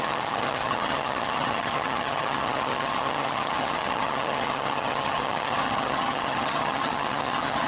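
Core drilling rig's engine running steadily: an even, unbroken mechanical hum.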